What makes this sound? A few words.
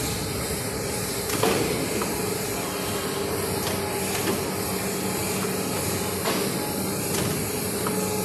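pipe bender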